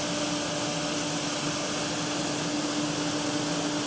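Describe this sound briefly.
Farm grain-handling machinery running with a steady hum under the hiss of barley grain pouring.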